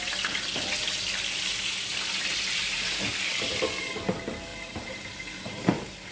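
Kitchen cooking sounds: a steady watery hiss that fades out about four seconds in, then a few clinks and knocks of a glass pot lid and pans on a gas stove, the sharpest one near the end.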